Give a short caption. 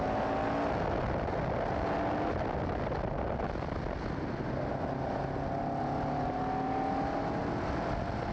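Onboard sound of a race car's Alfa Romeo 1490 flat-four boxer engine at racing speed, its pitch climbing again and again as it accelerates and dropping back between pulls, over a rush of air noise in the open cockpit.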